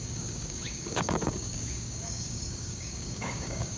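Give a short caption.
Night insects calling in grass.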